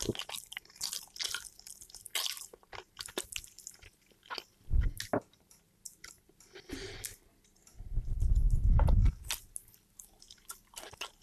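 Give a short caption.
Close-up chewing and biting of fried chicken, with wet mouth smacks and clicks and the sound of fingers pulling the meat apart.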